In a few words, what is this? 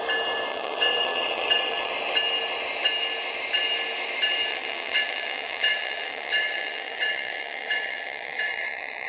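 model train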